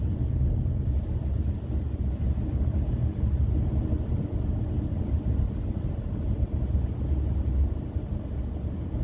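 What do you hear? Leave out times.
Steady low rumble of a car's tyres and engine, heard from inside the cabin while it drives along a highway.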